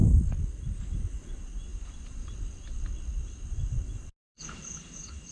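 Night insects chirping in a quick, high pulsing rhythm of about five pulses a second. A low rumble at the very start is the loudest moment, and the sound drops out for a moment a little after four seconds in.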